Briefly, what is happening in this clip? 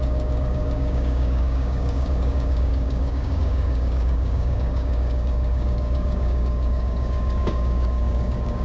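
EMD G16 locomotive's 16-cylinder two-stroke diesel engine running, heard from inside the cab.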